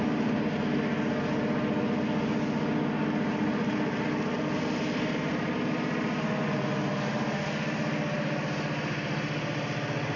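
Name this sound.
diesel locomotive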